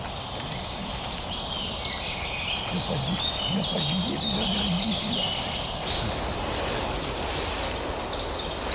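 Beech-forest ambience with birds singing in the background and a faint low voice around the middle, then from about six seconds in rustling footsteps through dry fallen leaves.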